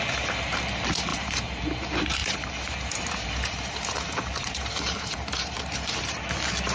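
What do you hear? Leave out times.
Sticker sheets and clear plastic binder sleeves rustling and crinkling as they are handled and sorted, with a few sharp taps and clicks.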